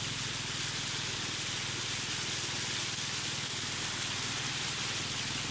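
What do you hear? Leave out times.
Small motorbike engine running at a steady low speed, with the steady wash and swish of shallow floodwater pushed aside by the wheels.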